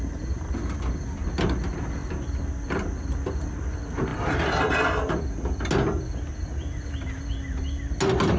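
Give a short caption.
A carbon steel skillet and a metal percolator being moved about on the steel grate of a Coleman camp stove.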